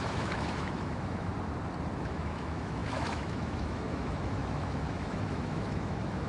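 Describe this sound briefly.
Steady low outdoor rumble with a few short, soft water splashes.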